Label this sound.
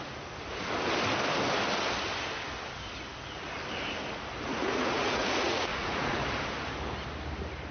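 ocean waves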